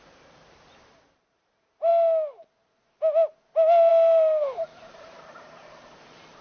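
Owl locator call, hooted to make gobblers answer: one loud hoot, two short quick hoots, then a long hoot that drops at the end.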